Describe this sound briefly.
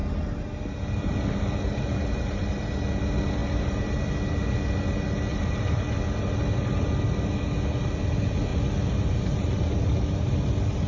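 Helicopter cabin noise in flight: engine and rotors running steadily, a dense low rumble with a few steady whining tones above it.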